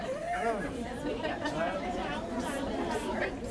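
Crowd chatter: many people talking at once in a room, their voices overlapping into an indistinct murmur.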